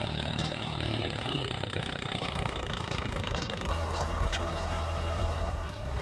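Tractor engine sound running steadily, played for a toy tractor. About three and a half seconds in it changes to a heavier, louder hum.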